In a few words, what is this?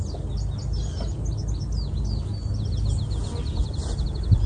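bird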